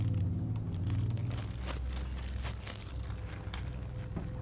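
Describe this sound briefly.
Plastic parts of 1:18-scale toy vehicles being handled and pressed together, with a few sharp clicks.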